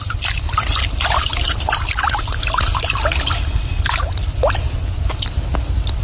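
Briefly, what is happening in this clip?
River water splashing and trickling close to the microphone, with many small drips and plops.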